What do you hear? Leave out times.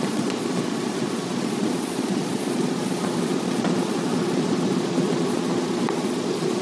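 A steady low hum made of several faint tones.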